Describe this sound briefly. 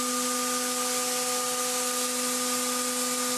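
Fanuc Robodrill's spindle running with a steady whine over a hiss.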